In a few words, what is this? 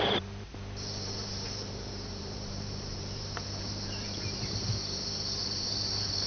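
insects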